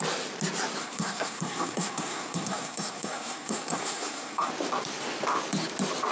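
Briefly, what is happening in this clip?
Pen writing on a whiteboard: a quick, irregular run of short taps and strokes of the tip as words are written out.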